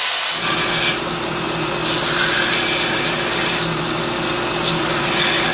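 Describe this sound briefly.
Power-tool shop work.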